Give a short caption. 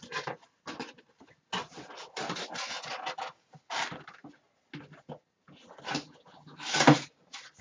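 Cardboard shipping box being bent, creased and tucked together by hand: irregular rustles and scrapes.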